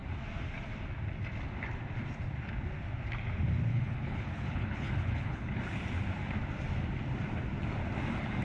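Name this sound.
rumble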